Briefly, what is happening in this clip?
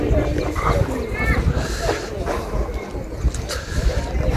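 Distant voices of players calling out on an outdoor football pitch, over a low rumble and a few faint knocks.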